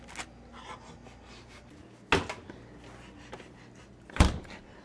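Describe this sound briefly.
Close handling noise on the microphone.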